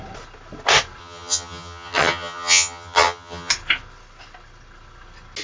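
About seven sharp, irregularly spaced clicks and taps from a screwdriver and screws working against the plastic shell of a Super Nintendo console as it is taken apart.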